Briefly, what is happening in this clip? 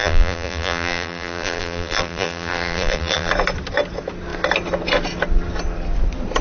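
Irregular metallic clinks and knocks as the metal thermostat housing and water pipe of a Toyota 3.0L V6 are worked loose by hand and pulled out past the hoses and brackets.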